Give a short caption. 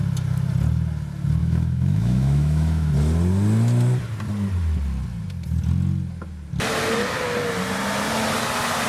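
Suzuki SJ-series off-road 4x4's engine revving up and down over and over as it is driven through mud, each rev a rise and fall in pitch.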